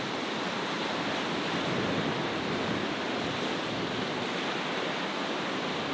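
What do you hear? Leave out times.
Rough surf: a steady rush of breaking waves, with wind.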